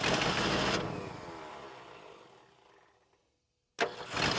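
Starter cranking the 1968 Ford F350's 360 cubic-inch FE V8 in two short bursts about four seconds apart, each starting with a click, with the fuel line off the carburetor to test the fuel pump, which is only dribbling fuel.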